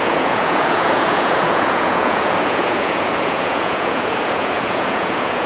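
Steady rush of a small waterfall and the shallow creek cascading over rock below it.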